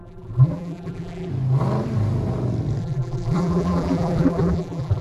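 2011 Dodge Charger R/T's 5.7-litre HEMI V8 exhaust, through a factory X-pipe into Flowmaster Flow FX mufflers with the resonators deleted. The engine is held just off idle and revved up and back down about three times, the higher blips coming about two and three and a half seconds in.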